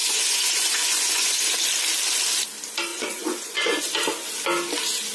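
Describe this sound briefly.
Sliced red onions frying in hot oil in a metal pot.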